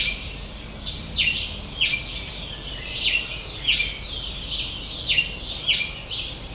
While waiting to go to Limpopo, South Africa to stay in a reserve for 2 weeks as part of Francisco Lopez's & James Webb's 'Sonic Mmabolela' residency I have been staying at the Wedgwood in Johannesburg. On my first night there I was exhausted from not getting any sleep on the 15 hour flight from Sydney, Australia so I went to bed at 8pm and woke up at 4am. And since I was up early I thought I would record the dawn chorus outside my room. I think it is mainly some species of weaver bird that is calling with some ravens in the background occasionally. I think!
The recording stars when it was pitch black and ends after the light as emerged.
Recorded with a pair of Audio Technica AT4022's and an Audio Technica BP4025 into a Tascam DR-680, with the two different mic set ups about a metre apart.
Johannesburg, South Africa, 15 November 2014, 04:35